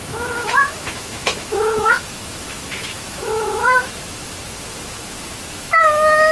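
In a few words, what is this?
cat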